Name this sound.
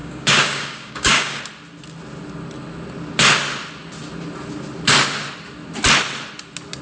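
gunshot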